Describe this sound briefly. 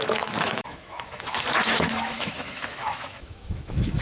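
Car tyres crushing objects in quick succession.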